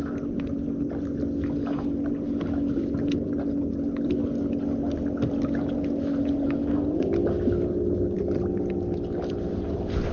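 A boat motor's steady hum, stepping up slightly in pitch about seven seconds in, with faint scattered clicks of handling.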